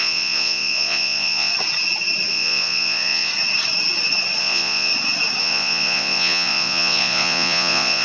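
Steady, high-pitched drone of insects (crickets or cicadas) calling, with a few faint ticks.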